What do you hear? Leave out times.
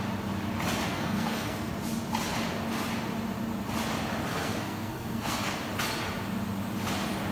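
Factory-floor noise in a rebar mesh production shop: a steady machine hum.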